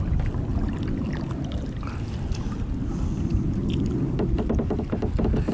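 Kayak moving through the water: a steady low rumble of wind on the microphone and water against the hull, with a short run of paddle splashes and drips a little past halfway.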